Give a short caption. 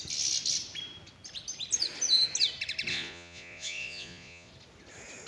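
Caged goldfinch singing.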